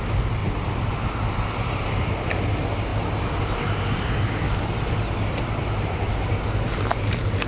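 Low, steady drone of a passing tanker's engine across the water, with a faint rushing hiss over it.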